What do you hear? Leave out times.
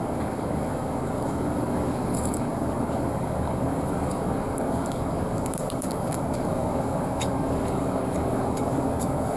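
Steady low engine rumble, with a few faint scattered ticks over it.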